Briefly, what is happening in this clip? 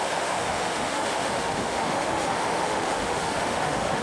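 T-150K wheeled tractors' diesel engines running at close range, a loud, steady mechanical drone.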